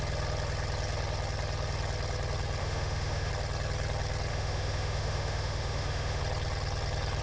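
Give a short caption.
Mercedes-AMG C63 V8 cold start through an Armytrix valvetronic aftermarket exhaust.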